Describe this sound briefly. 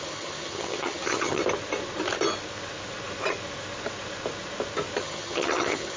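Metal hand tools (wrenches, sockets, screwdrivers, pliers) clinking and clattering as they are dropped and sorted into a plastic toolbox and its lift-out tray, in irregular bursts.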